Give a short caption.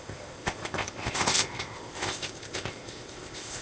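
Scattered rustles and light clicks of a pack of 5x7 photo paper being handled and opened.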